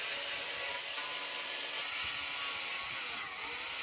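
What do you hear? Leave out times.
Angle grinder with a sanding disc grinding a rust spot on a truck's steel door down to bare metal: a steady motor whine over a rough scraping hiss.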